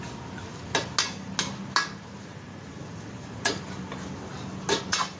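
Metal ladle and spatula clanking and scraping against a steel wok while noodles are stir-fried: about eight sharp, ringing clanks at an uneven pace, over a steady low hum.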